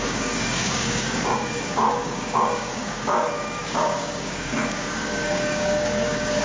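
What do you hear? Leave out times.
CNC door lock machine running amid workshop machinery.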